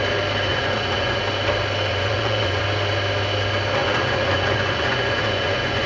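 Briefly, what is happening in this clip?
Benchtop drill press motor switched on and running steadily with a low hum, while small side-dot holes are drilled into a wooden mandolin neck.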